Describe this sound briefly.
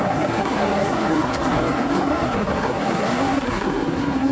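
1979 Porsche 930 Turbo's air-cooled turbocharged flat-six heard from inside the cabin, pulling hard at speed, its pitch climbing through the gears.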